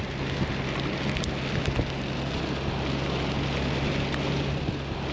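Hard rain beating on a pickup truck as it drives, with scattered sharper drop ticks. Under the rain runs a steady low hum of engine and road.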